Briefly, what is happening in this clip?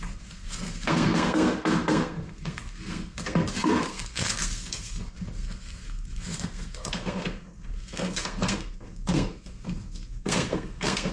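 Hand work on the rear of a snowmobile: irregular knocks, clicks and rustles of the plastic tail section, tank and wiring being fitted.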